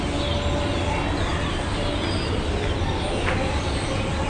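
A noisy chorus of many birds calling, with short, high, falling chirps repeating every half second or so over a steady low hum.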